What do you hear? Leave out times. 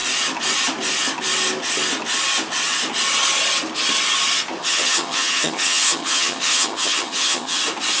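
Home-built direct-to-garment printer built on an inkjet printer mechanism, doing its first print.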